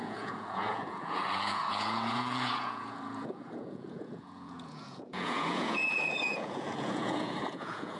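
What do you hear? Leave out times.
Off-road 4x4 engines revving up and down again and again as the vehicles climb and drop over a dirt course, the pitch rising and falling in repeated swells.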